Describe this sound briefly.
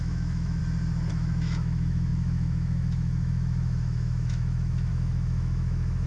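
Jeep engine running at low revs as it crawls over rock.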